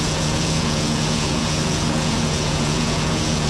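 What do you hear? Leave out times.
Diesel engine of heavy farm machinery running steadily at constant speed, a loud continuous sound with no change in pitch.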